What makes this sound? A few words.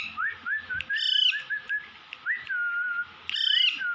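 parakeet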